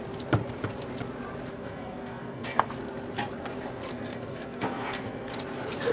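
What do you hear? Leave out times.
Kitchen work sounds: scattered knocks and clinks on a stainless-steel worktable as dough is handled, over a steady hum.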